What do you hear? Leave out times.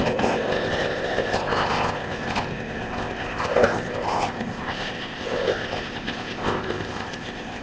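Electric countertop blender motor running as it purees fruit into a smoothie, a steady hum with scattered clacks.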